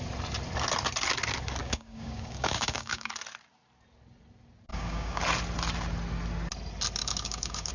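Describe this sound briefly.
A car tyre rolling slowly over small plastic toys and a foil snack packet on concrete, crushing them in a series of separate crackling, crunching breaks, over the car's low steady engine hum.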